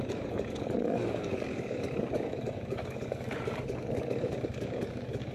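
Enduro motorcycle engine running steadily at low revs as the bike rolls along a rough dirt track, with rattles and small knocks from the bike over the ground. A brief louder burst comes about a second in.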